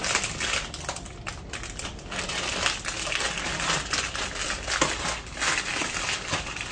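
Clear plastic bag of caramel popcorn crinkling as it is handled and folded into its paper container, an irregular run of crackles.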